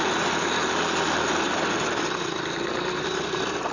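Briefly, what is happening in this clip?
Small 125 cc quad (ATV) engine running under way.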